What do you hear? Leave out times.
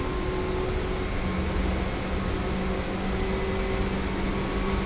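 Seibu 2000 series electric train running, heard from inside the car. The field-chopper DC traction motors and gears hum, and the hum rises slowly in pitch as the train gathers speed over the rumble of wheels on rail. Motor revolutions are high for the speed, which the recordist puts down perhaps to freshly reprofiled wheels.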